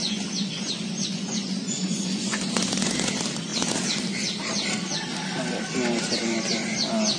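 Small bird giving quick series of short, high, falling chirps, about four a second, in three bursts, over a steady low hum.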